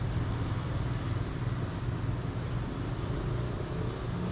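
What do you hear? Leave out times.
Steady low drone of background machinery and street-market noise, even throughout, with no distinct knocks or cuts standing out.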